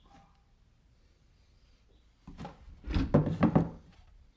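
Handling knocks and rubbing as the camera is set down and settled on a wooden (OSB) workbench. The sounds are faint at first, then a loud cluster of thumps comes about two and a half to four seconds in.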